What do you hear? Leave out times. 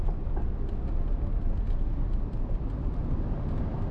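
Steady wind rumble and road noise picked up by a camera clamped to a moving electric scooter's handlebars, with frequent small clicks and rattles from bumps in the pavement, and street traffic.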